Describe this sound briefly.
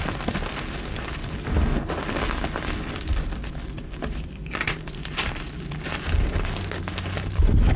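Hands crushing and crumbling blocks of reformed gym chalk into powder: irregular crisp crunches and crackles, with a few heavier thuds.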